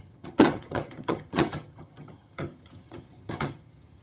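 KitchenAid refrigerator's plastic lower freezer drawer clacking and knocking against its metal slide glides as its sides are squeezed and it is lifted free. A string of light knocks, with a sharper one near the end.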